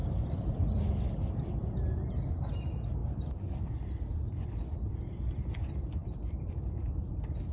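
Small songbirds chirping: a run of short, high, downward-slurred chirps, several a second, over a steady low outdoor rumble.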